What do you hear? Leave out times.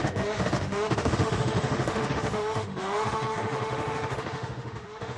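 Supercharged burnout car's engine held at high revs, a steady high note over spinning tyres.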